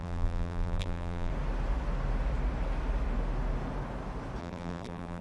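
Low rumble of road traffic, easing off about three and a half seconds in, with two faint sharp ticks, one early and one near the end.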